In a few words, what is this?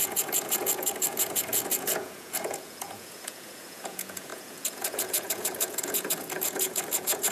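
ratchet wrench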